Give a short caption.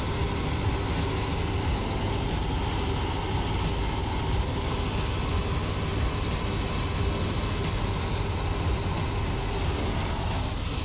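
Light helicopter in flight, heard from inside the cabin: a steady engine and rotor rumble with a thin, constant high whine above it.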